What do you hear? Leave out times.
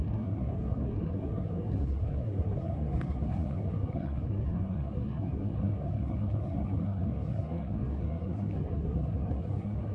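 Bus engine and road rumble heard from inside the moving bus: a steady low drone.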